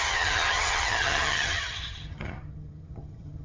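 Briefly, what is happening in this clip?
Huspanda HBD 2801 950 W corded rotary hammer drill run free in the air, its motor whine rising and falling in pitch as the trigger is squeezed and eased.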